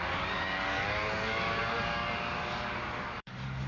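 A droning engine with a slowly falling pitch over a steady rush of noise. It cuts off suddenly about three and a half seconds in, leaving a low steady hum.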